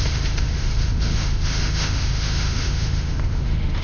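Rustling and handling of clothes and packaging as items are rummaged through and a packet of tights is picked up, over a steady low rumble inside a car's cabin.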